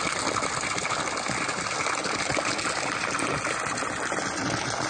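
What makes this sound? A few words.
pouring water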